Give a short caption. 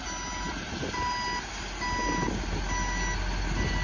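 Backup alarm on a 2007 Freightliner M2 Elgin Broom Bear sweeper truck giving repeating beeps over the running diesel engine.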